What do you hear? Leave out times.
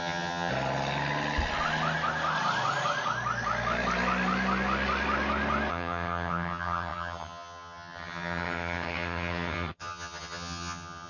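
Truck engine running, its pitch rising and falling as if revving and shifting.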